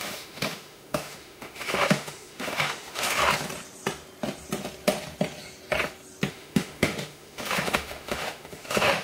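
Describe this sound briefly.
A spoon stirring thick cornbread batter in a plastic mixing bowl.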